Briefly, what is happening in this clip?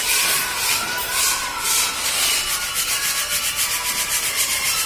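A round hand sieve shaken over a plastic sack, fine dry granular material rasping against the metal and mesh in a fast, steady rhythm.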